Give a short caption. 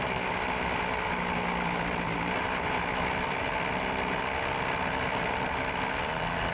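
Model airplane's motor running at idle.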